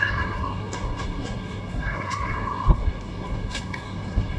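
A cat meowing twice, each call under a second with its pitch rising and then falling. Small clicks and a dull thump about two and a half seconds in.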